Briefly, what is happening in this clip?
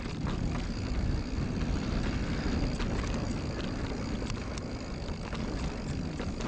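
Full-suspension mountain bike being ridden down a rocky trail: a steady rush of wind and tyre noise with constant rattling clicks and knocks from the bike.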